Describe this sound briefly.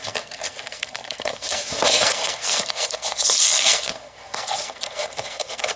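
Cardboard Pokémon TCG premium collection box being handled and opened: scattered rustling and a few sharp clicks.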